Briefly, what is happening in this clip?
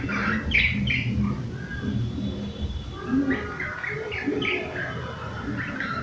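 Budgerigars chattering and warbling: a near-continuous stream of short chirps and squeaky notes.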